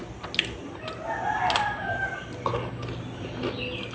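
A rooster crowing once, faintly, starting about a second in and lasting over a second, with a few soft clicks before and after it.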